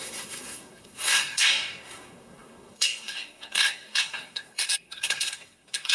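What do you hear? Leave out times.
Hand tools and steel parts at work: bolts, a steel angle bracket and a wrench clinking and knocking together as the bracket is bolted up, a run of separate sharp metal clicks and taps.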